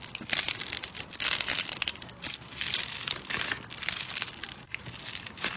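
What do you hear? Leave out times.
Slime squeezed and kneaded by hand, crackling and popping with dense small clicks.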